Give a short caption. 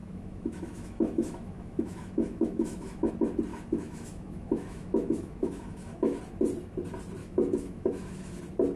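Marker pen writing on a paper sheet: a run of short, uneven strokes and taps as words are written out by hand.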